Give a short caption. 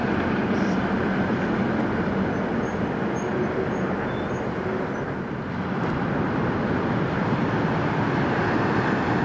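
Tractor-trailer trucks' diesel engines running as the rigs drive slowly past one after another, a steady loud rumble with tyre noise. It dips briefly a few times where one truck gives way to the next.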